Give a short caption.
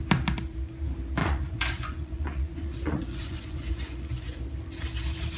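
Metal spoon scraping and clinking in a small plastic cup of white powder.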